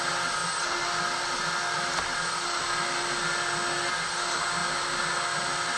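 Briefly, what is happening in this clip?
CNC router at work on a wooden board: the spindle runs with a steady high whine and hiss, while the stepper motors give a lower tone that rises and falls over and over as the axes move.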